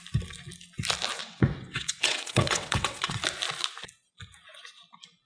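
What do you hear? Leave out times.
Silicone spatula stirring thick mascarpone cream in a glass bowl: sticky, crackly squelches and quick clicks as it scrapes and taps the glass. It comes in bursts with a couple of short pauses.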